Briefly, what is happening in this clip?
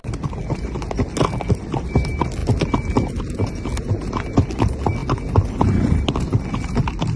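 Horses' hooves clip-clopping irregularly on a dirt track, heard from the saddle, with several horses moving together.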